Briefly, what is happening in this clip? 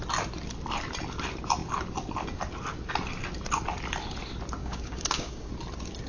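Close-up chewing and crunching of crispy fried chicken, with sharp crackles scattered throughout as the breaded skin is bitten and torn apart by hand.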